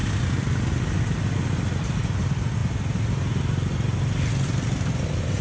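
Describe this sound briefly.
Motorbike engines and street traffic close around a small scooter, a steady low rumble that does not let up.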